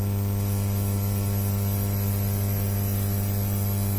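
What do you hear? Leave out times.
Steady low electrical mains hum with faint hiss, unchanging throughout; no other sound.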